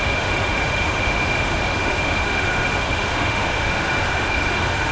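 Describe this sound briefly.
Steady drone of running equipment and airflow inside the flight deck of a parked Boeing 747.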